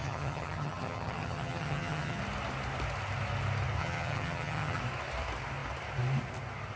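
Model train of Mk2 coach models running past on a model railway layout: a steady rumble of wheels on the track with a low motor drone, and a brief knock a little under six seconds in.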